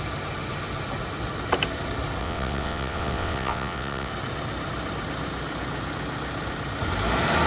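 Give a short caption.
Case 580SN backhoe-loader's diesel engine running as the machine works.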